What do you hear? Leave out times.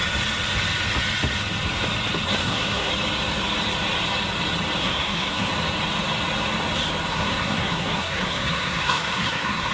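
Class 24 diesel's Sulzer six-cylinder engine idling steadily close by.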